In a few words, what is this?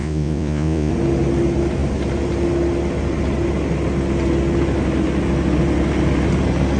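excavator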